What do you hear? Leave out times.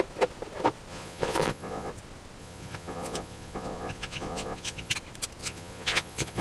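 Small metal parts clicking, tapping and scraping as a piston and its wrist pin are handled and fitted onto the connecting rod of a cast-aluminium engine crankcase.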